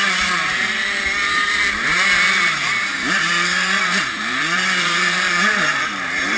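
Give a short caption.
After a brief near silence, a Kawasaki KX100 two-stroke dirt bike engine and the other bikes around it launch together, revving hard up and down through the gears.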